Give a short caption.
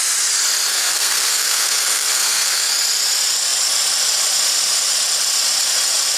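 Compressed air hissing steadily out of a nozzle and venturi T-piece onto a small spinning plastic fan blade.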